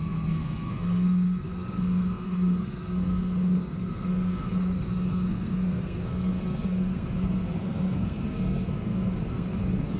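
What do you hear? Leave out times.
Electric motor and propeller of a radio-control model plane, recorded by the onboard camera in flight: a steady drone with a rush of air.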